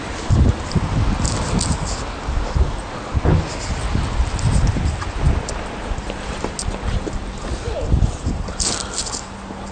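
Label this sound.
footsteps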